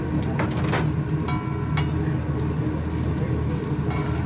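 Cabbage, meat and noodles sizzling on a hibachi steel griddle, with sharp clicks and scrapes of a metal spatula against the steel, most of them in the first two seconds. A steady low hum runs underneath.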